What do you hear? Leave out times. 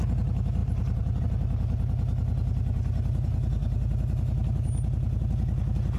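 CFMOTO ZFORCE 950 HO Sport side-by-side's engine running steadily as it drives.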